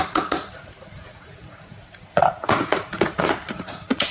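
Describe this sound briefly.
A glass bowl knocked several times in quick succession against the rim of a stainless steel mixing bowl to shake out shredded slaw.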